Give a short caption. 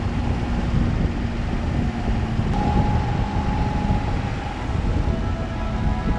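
Car driving on a winding mountain road, a steady low rumble of engine and tyre noise.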